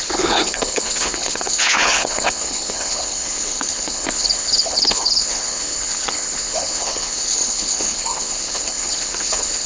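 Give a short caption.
Steady high-pitched chorus of insects.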